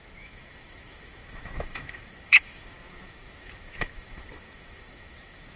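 A few sharp, short knocks and clicks over a steady outdoor hiss, two close together about one and a half seconds in, the loudest just after, and another about three and a half seconds in: a juvenile great spotted woodpecker at the nest.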